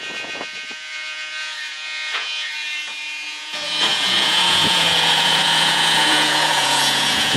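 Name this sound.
circular saw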